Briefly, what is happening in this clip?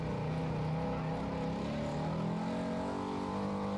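1978 Chevrolet pickup's engine running hard at high revs as it drags a weight-transfer pulling sled. The engine note climbs, holds.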